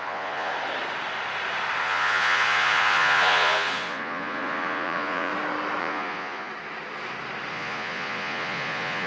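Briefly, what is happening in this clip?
Road traffic passing: heavy trucks and cars go by one after another, with tyre noise and engine drone that swell as each passes.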